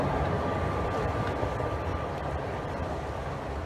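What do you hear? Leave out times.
Vintage Sóller electric tram and its open trailer cars running along the street rails, a steady rumble that slowly fades as the tram moves away.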